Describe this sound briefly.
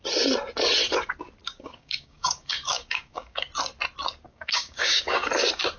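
A person chewing a mouthful of rice and fresh leafy greens, with irregular wet smacks and crunches.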